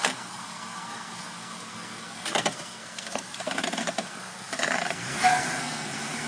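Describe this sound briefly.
Jeep Grand Cherokee ZJ engine running at low revs.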